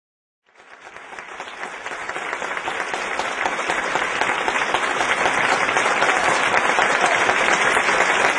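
Audience applauding: dense clapping that starts suddenly about half a second in and grows steadily louder.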